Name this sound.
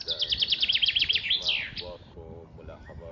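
bird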